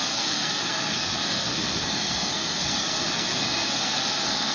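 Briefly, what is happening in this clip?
Combine harvester running steadily.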